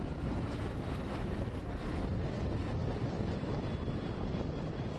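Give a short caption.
Bell/Agusta AB-609 tiltrotor's twin turboshaft engines and proprotors running steadily in flight, mixed with wind rumbling on the microphone.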